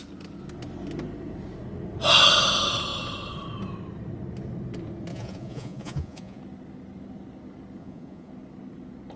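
A loud, breathy exhale from a man in dismay right after a car hit his, about two seconds in, falling in pitch and fading over a second or so. A low steady hum runs underneath inside the car, and it gets quieter after a small thump about five and a half seconds in.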